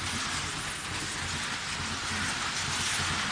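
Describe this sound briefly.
Khyber Mail passenger coaches passing a station platform at speed: a steady rush of air and rail noise over a repeated clatter of wheels.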